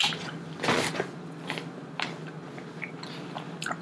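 Mouth noises of a person chewing blackberries: wet smacks and clicks, the sharpest about a quarter second in, with a short breathy rush about a second in. A faint steady hum lies underneath.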